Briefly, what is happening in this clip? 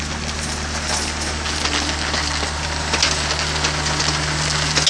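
Ditch Witch MX502 mini excavator's diesel engine running steadily as the machine travels on its rubber tracks and works its boom. The engine note steps up slightly a couple of times, and a few sharp knocks sound now and then.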